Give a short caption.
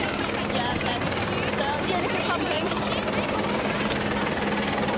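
Steady wind and water noise from sailing dinghies on open water, over a low steady engine drone.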